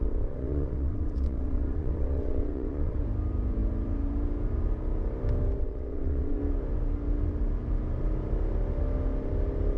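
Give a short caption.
Jaguar XF 20D's 2.0-litre four-cylinder diesel heard from inside the cabin, pulling at full throttle from a standstill.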